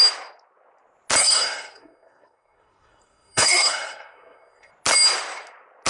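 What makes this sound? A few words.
pistol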